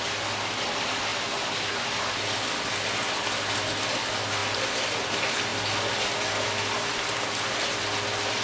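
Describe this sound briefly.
Steady rush of running water.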